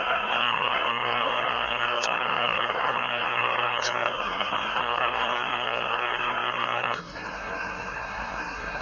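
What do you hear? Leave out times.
Kenwood TS-480 transceiver receiving in AM, its speaker giving a steady hiss of static: powerline noise interference on the HF bands.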